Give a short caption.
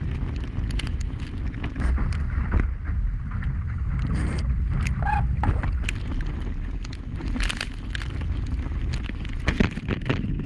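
Wind buffeting the microphone over water rushing and slapping against the hull of a small sailboat under way in gusty wind, with scattered sharp knocks from the boat.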